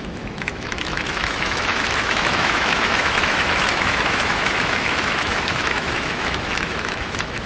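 Arena audience applauding a figure skater, swelling about a second in and dying away near the end.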